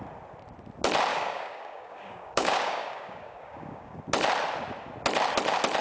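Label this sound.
pistol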